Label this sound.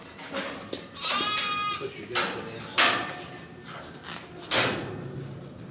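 goat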